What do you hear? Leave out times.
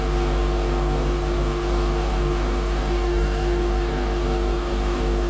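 Steady electrical mains hum with a stack of overtones, an unchanging buzz that holds at a low level throughout.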